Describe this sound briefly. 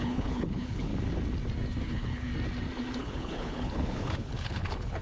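Wind buffeting the camera microphone and mountain-bike tyres rumbling over a dirt trail on a fast descent, with knocks and rattles from the bike over rough ground.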